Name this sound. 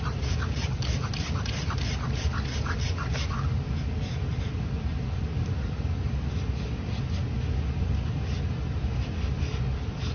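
threaded tube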